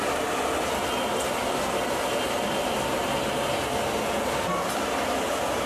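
Steady, loud roaring noise that runs unbroken, with no distinct knocks, clatter or rhythm.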